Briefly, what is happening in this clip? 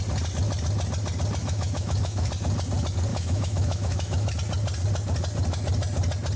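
Harley-Davidson Shovelhead V-twin engine idling steadily.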